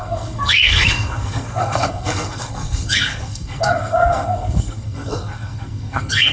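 A dog making a series of short calls, the loudest and sharpest about a second in, with others about three and six and a half seconds in.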